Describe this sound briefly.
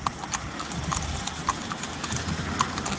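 Two horses walking on tarmac, their hooves clip-clopping in a quick, uneven run of sharp knocks.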